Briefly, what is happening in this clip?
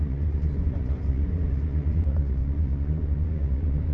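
Steady low rumble of a diesel commuter train running at speed, heard from inside the carriage, with a constant hum under it.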